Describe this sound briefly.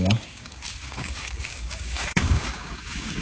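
Footsteps crunching irregularly through snow and dry grass.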